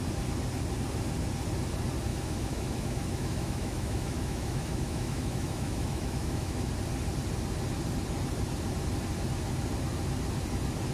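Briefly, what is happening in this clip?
Railway diesel engine idling: a steady, unchanging low hum.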